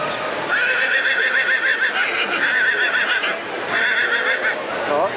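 A horse whinnying: a long, high, quavering whinny starting about half a second in, then a shorter one near the end.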